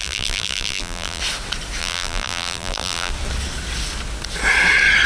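Hands rubbing sticky birch tar into skin and hair: a quick run of scratchy rubbing strokes at first, then two sharp clicks in the middle.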